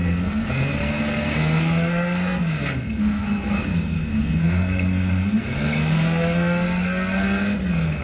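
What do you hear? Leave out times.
Enduro stock car's engine heard from inside the stripped cockpit at racing speed. It climbs in pitch under throttle and drops off several times.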